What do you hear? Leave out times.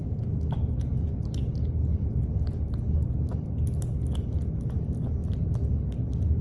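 Kitten eating wet cat food pâté from a plate: lapping and chewing, with many small wet clicks of tongue and teeth, over a steady low hum.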